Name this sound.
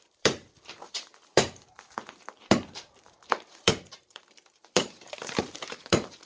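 sledgehammer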